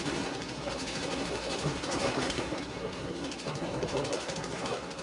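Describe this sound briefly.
Steady rumble of a moving train heard from inside a 2016 INKA-built executive (K1) passenger coach, its wheels running on the rails.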